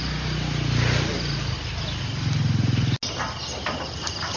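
A low, steady mechanical hum that cuts off abruptly about three seconds in, then irregular knocking and rattling as a portable cement mixer is pushed and hauled by hand over rough ground, with insects chirping faintly.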